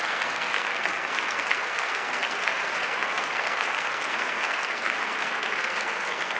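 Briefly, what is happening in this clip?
An audience applauding steadily, a dense even clapping that slowly grows quieter.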